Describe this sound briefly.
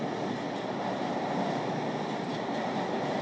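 A subway train crossing an elevated steel bridge.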